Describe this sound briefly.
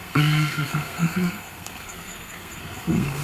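Bald-faced hornets buzzing as they fly close past a large paper nest, in two spells of brief, broken buzzes.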